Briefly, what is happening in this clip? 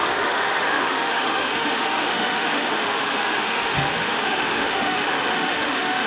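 Vacuum cleaner running steadily, an even rushing noise of motor and airflow.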